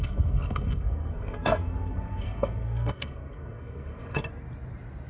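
A knife clinking and scraping against a metal baking tray and a glass plate as a baked meat-topped crust is cut and served: a few sharp clinks, the loudest about one and a half seconds in, over a low rumble that drops away about two and a half seconds in.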